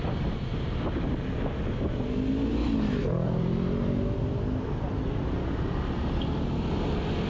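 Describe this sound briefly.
Road traffic under steady wind rumble on the microphone while travelling along a road, with vehicle engines rising and falling in pitch as they pass.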